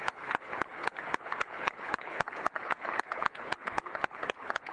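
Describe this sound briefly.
The last chord of a carillon's bronze bells rings on and fades.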